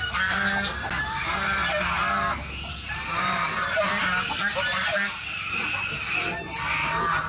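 A continuous chorus of high-pitched farmyard animal calls, many voices overlapping without a break.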